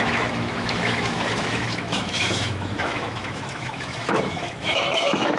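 Water sloshing and splashing as leaves are washed by hand in a basin, with a few knocks and a brief clatter near the end.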